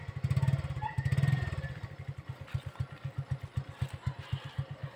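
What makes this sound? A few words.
motorcycle engine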